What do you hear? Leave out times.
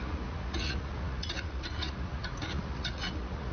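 Metal spoon clinking and scraping against a cast-iron skillet while scooping food, a scatter of short clicks. A steady low rumble runs underneath.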